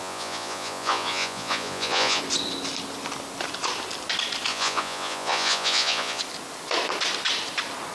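Tennis ball struck by rackets and bouncing on the court during a rally: sharp knocks about a second apart, with fainter clicks between them.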